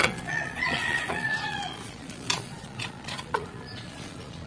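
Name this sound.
rooster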